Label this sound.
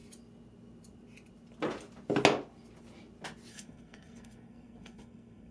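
plastic block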